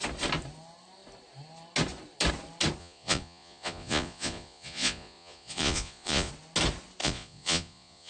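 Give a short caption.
Dry palm-leaf thatch rustling and crackling as it is pulled from a roof.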